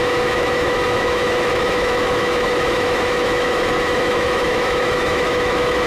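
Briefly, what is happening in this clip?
Helicopter in flight: the engine and rotor make a loud, steady din with a constant whine on top.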